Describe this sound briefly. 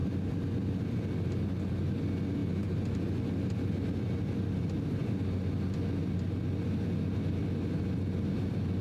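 Steady cabin noise inside an Embraer E190 airliner in flight: the drone of its twin General Electric CF34-10E turbofan engines and the rush of air past the fuselage, with a low hum and faint steady whining tones.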